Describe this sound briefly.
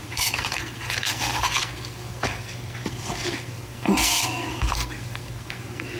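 Paper and cardstock rustling and sliding as cards are handled on a craft mat, with a single click and a short scrape.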